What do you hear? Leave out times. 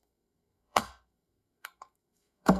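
Hands handling materials on a work table.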